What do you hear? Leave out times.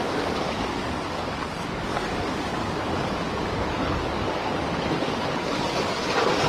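Sea surf washing against a rocky shore.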